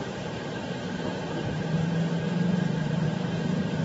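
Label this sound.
car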